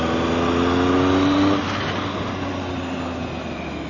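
Motorcycle engine heard from the rider's own bike on a track, pitch climbing steadily under acceleration until the throttle is closed about one and a half seconds in, then running quieter and fading as the bike slows, over a haze of wind rush.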